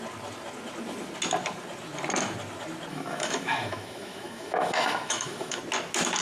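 Small metal tools clinking and clattering as they are picked up and set down. There are a few separate clinks early on and a quick run of louder clinks about four and a half and five and a half seconds in.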